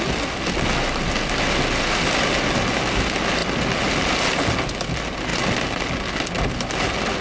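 Heavy thunderstorm rain pelting a car's roof and windscreen in a steady dense hiss, with sharper individual drop hits standing out from about four and a half seconds in.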